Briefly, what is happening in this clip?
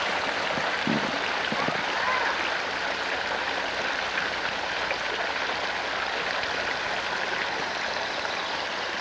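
Water pouring from a concrete channel over a small spillway into a pool, a steady rushing hiss.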